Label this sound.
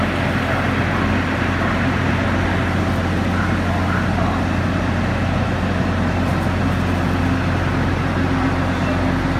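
diesel train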